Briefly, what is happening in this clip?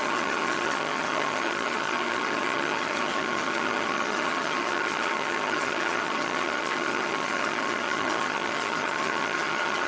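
Yanmar YT333 diesel tractor driving at a steady speed, heard from inside its cab: an even engine drone with a steady high whine over it.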